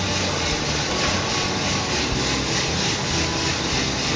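Rubasse near-infrared drum coffee roaster running mid-roast: a steady whoosh of the fan and turning drum with beans tumbling inside, and one sharp click right at the end.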